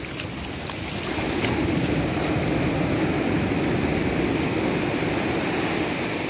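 Surf washing in over sand and rocks as a steady rush of water. A wave swells about a second in and eases off toward the end.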